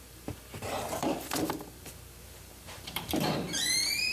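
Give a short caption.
A wooden interior door being opened by its metal knob: several clicks and knocks from the knob and latch.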